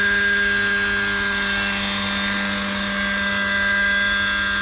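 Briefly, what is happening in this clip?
Radio-controlled scale model helicopter hovering low. Its glow-fuel engine runs at a steady high pitch under the rotor whine.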